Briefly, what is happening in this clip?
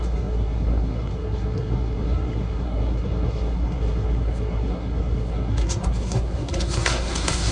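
Car engine idling, a steady low hum heard inside the cabin.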